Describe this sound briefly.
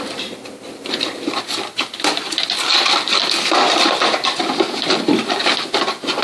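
Cardboard box of a Hot Wheels track set being opened by hand: flaps pulled and torn.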